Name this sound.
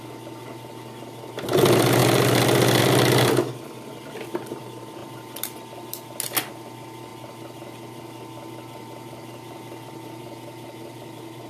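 sewing machine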